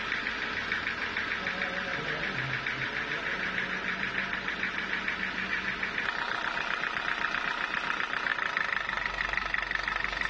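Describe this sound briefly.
Belt-driven engine powering a sawmill, running steadily with a fast, even knocking beat.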